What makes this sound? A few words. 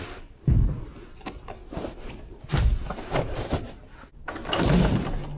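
gear handling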